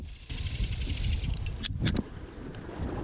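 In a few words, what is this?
electric fishing reel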